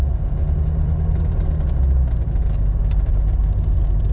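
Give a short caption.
1991 Chevrolet Corvette C4's 5.7 L V8 accelerating.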